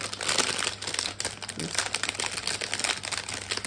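Clear plastic bag of Lego bricks crinkling and rustling as it is handled, with many small crackles throughout.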